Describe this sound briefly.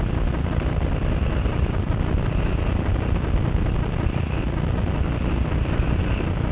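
Wind rushing over the microphone of a camera carried by a skier moving downhill, a steady low rumble with a fainter hiss above it.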